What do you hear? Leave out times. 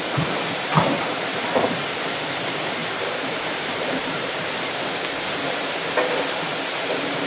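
JNR Class C62 steam locomotive exhaust beats, played from a vinyl record.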